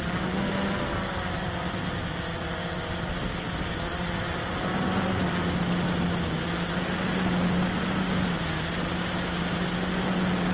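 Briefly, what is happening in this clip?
A drone's electric motors and propellers buzzing close to its onboard microphone, the pitch wavering up and down as the throttle changes.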